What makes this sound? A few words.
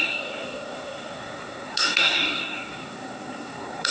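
clicker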